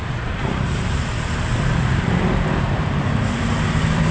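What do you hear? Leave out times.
Road traffic.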